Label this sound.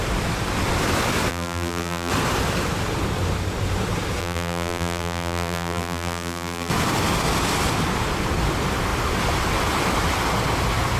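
water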